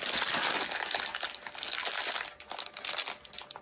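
Plastic packaging of a bag of dry pasta shells crinkling as it is handled and turned over. Loudest about half a second in, then smaller rustles.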